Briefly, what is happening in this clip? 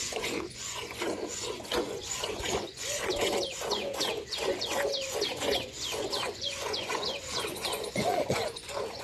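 Jets of milk squirting in a quick steady rhythm into a steel bucket partly full of milk, as a buffalo is milked by hand with two teats pulled in turn.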